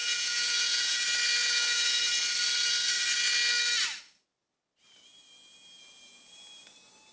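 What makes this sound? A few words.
electric motor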